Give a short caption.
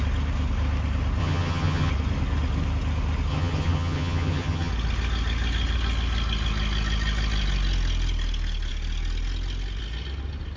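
1965 Corvette Sting Ray's V8 running shortly after a cold start, a steady low exhaust note with small changes in pitch as the car is moved.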